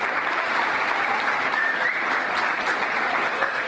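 Audience applauding, steady sustained clapping from many hands.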